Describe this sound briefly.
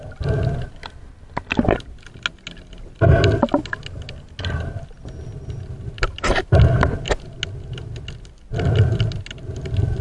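Underwater sounds heard through a camera housing: irregular clicks, knocks and scrapes.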